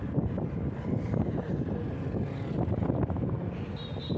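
Steady rumble of riding along a road, with wind buffeting the microphone. Brief high chirps come in near the end.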